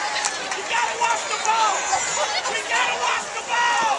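Football crowd in the stands, many voices talking and shouting over one another.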